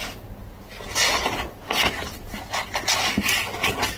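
Pages of a thick paperback book being leafed through: a series of faint paper rustles and flicks, the sharpest about two seconds in.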